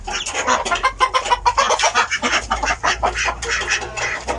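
A group of young chicks calling over one another in many rapid short cheeps and clucks while they feed.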